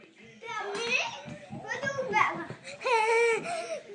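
Toddlers' high voices yelling and squealing in play, without words: a few short calls, then one longer, held cry near the end.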